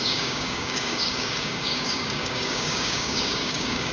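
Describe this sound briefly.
Steady machinery noise: a continuous hum with a hiss that swells and fades, and a few faint clicks.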